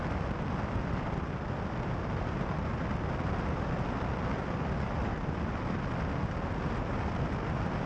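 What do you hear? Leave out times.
Small high-wing, fixed-gear light airplane in level flight: a steady mix of engine drone and rushing air, heaviest in the low end and unchanging throughout.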